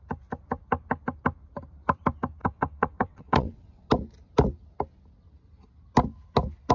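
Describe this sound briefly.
Kitchen knife chopping food on a cutting board.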